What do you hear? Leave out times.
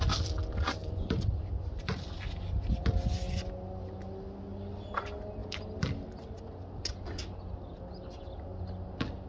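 A basketball bouncing on a concrete court: sharp thumps at irregular intervals as it is dribbled and shot.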